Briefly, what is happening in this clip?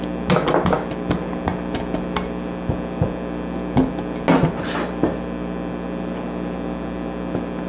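Scattered light taps and clinks of metal cookie cutters and a metal baking sheet on a counter as cookies are cut from rolled dough, coming in small clusters over a steady electrical hum.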